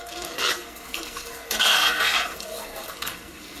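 Metal spoon stirring fried cabbage in a metal pot, scraping against the pot in a few short strokes, the longest and loudest about two seconds in.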